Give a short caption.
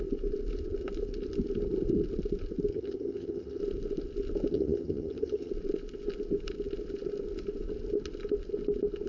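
Underwater sound heard through a camera housing: a steady muffled hum and rush with bubbling and gurgling, louder gurgles coming a few times.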